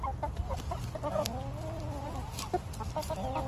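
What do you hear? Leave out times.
A flock of chickens clucking: short clucks.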